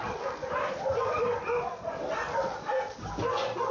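Several dogs barking and yipping, a steady run of short barks, with a sudden thump right at the end.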